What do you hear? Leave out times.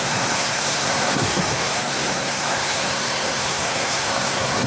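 Chevrolet Silverado's 4.3-litre V6 engine idling steadily, heard close up under the open hood.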